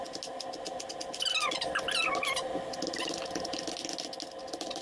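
Rapid knife clicks on a cutting board, as coriander is chopped. Between about one and a half and two and a half seconds in come several high squeaky chirps that slide up and down.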